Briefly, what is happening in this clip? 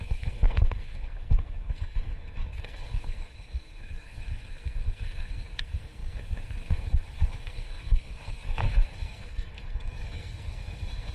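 Mountain bike riding a rough dirt trail: a steady low rumble from wind and vibration on the camera, with frequent sharp knocks and rattles as the bike bounces over bumps and roots.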